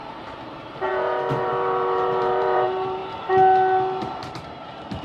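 Model locomotive sound decoder in a Hornby Mk3 DVT playing its horn through the model's speaker: a long blast starting about a second in, then a shorter, louder blast about half a second after it ends. Underneath runs a steady diesel engine sound, with a few small clicks near the end.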